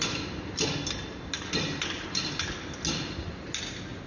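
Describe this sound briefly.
Construction site noise.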